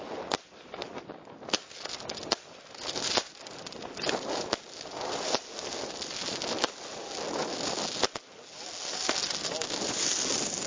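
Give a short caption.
Consumer fireworks going off: a ground-fired battery sending up comets and bursts, with sharp bangs in quick, irregular succession.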